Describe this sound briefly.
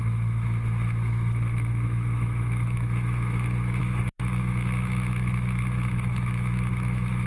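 Steady drone of a moving motor vehicle's engine, its pitch shifting slightly now and then.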